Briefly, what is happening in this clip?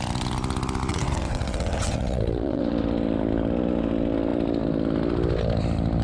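Gas engine of lawn-care equipment running loudly and steadily, its pitch rising and dipping several times as the revs change.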